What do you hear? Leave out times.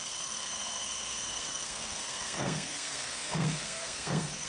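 Port Talbot Railway 0-6-0 saddle tank No. 813 blowing off steam with a loud, steady hiss, with steam escaping around its cylinders.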